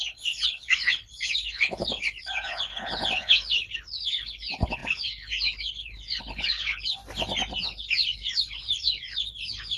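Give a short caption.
Chickens clucking now and then over continuous, dense high-pitched chirping.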